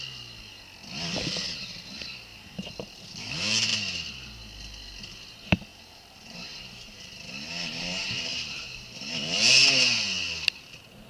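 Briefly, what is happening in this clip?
Dirt bike engine revved in about five swells, each rising and falling in pitch, with a few sharp knocks in between. The bike is stuck in snow packed hard as stone, and the wheel won't drive it forward.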